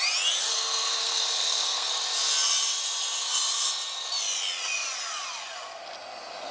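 Makita brushless sliding mitre saw spinning up with a rising whine, cutting through a timber skirting board about two and a half seconds in, then its whine falling away as the blade winds down about four and a half seconds in. A dust extractor's steady hiss runs on after the saw stops.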